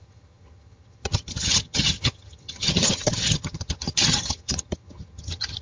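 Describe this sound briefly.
Costume jewelry being handled and untangled: metal chains and beaded necklaces clink, rattle and scrape against each other and the mat in quick, irregular clicks.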